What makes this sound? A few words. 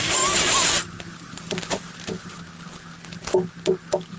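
chainsaw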